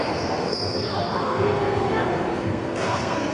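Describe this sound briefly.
Basketball bouncing on a wooden gym floor in a large, echoing hall.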